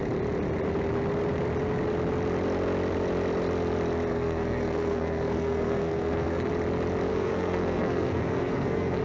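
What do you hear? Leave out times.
Kart engine running hard under the seat, loud and steady.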